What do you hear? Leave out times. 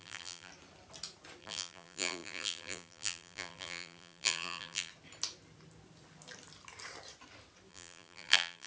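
Metal forks and spoons clinking and scraping on ceramic plates and bowls as two people eat momos quickly.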